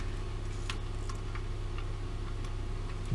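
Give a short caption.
A few faint, sharp clicks and light rustling as hands work the wiring loom and spade connectors on a motorcycle dashboard panel, over a steady low hum.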